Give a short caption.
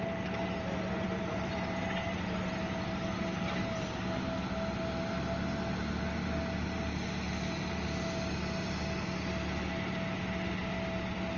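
Chieftain tank's Leyland L60 two-stroke multi-fuel engine running steadily as the tank drives along, a constant low engine note with a steady whine over it.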